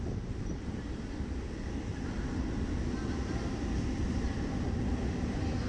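Mumbai suburban local electric train running into a station, heard from the open doorway: a steady, loud rumble of the wheels and coach on the track. A faint steady hum joins in a little over one and a half seconds in.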